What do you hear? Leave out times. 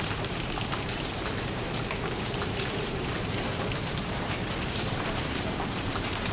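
Steady rain falling on leafy tropical vegetation: a dense, even patter of drops.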